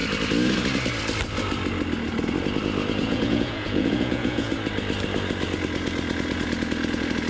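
Enduro motorcycle engine revving hard, its pitch rising and falling again and again as the throttle is worked, with a short drop about three seconds in.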